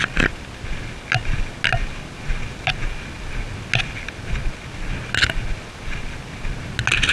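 Trekking poles clicking with each stride: sharp, uneven clicks about once a second, each with a short ring.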